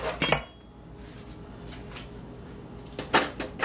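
Kitchenware clinking: a metal spoon and glass and stainless-steel bowls knocking together as they are picked up and handled, in two short clusters, about half a second in and again about three seconds in.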